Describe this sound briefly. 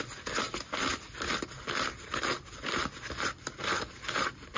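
Paper banknotes rustling and flicking as a stack of bills is counted by hand, in quick crisp strokes. Before that, a few separate sharp clicks and taps.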